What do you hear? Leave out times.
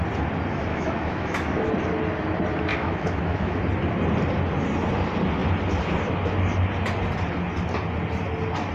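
Stadler low-floor tram running, heard from inside the passenger saloon.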